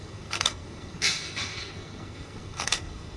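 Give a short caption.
Camera shutter clicking as a group photo is taken.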